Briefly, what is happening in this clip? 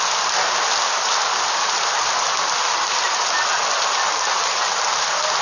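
Freezing rain falling steadily: an even, dense hiss of fine drops with many small ticks, mostly high-pitched with little low end.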